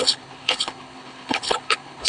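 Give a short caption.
Chef's knife chopping on a plastic cutting board.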